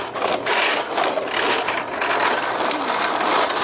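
Plastic wheels of Tonka toy trucks, worn as skates, rolling fast over asphalt: a continuous rough rattling.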